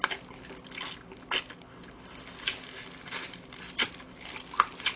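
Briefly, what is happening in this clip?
Close-miked bites and chewing of a crispy fried chicken drumstick (BHC Curry Queen): irregular crisp crunches and crackles of the fried coating, scattered throughout.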